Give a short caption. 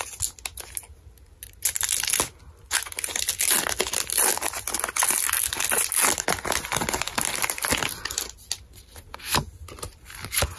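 A foil Pokémon booster pack wrapper being torn open by hand, crinkling and crackling in irregular bursts.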